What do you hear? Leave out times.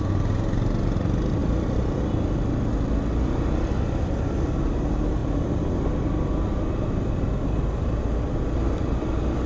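Busy city road traffic heard from a moving motorcycle: steady engine and road noise.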